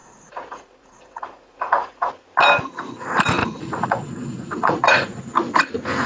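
Kitchen counter clatter: a run of sharp knocks and clinks as bowls and utensils are handled and set down, a few of them loud. Near the end a steady low noise sets in.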